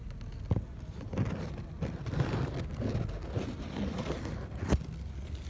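Large squash leaves rustling and brushing against the phone in an uneven series of crinkling scrapes, with a sharp knock about half a second in and another about four and a half seconds in.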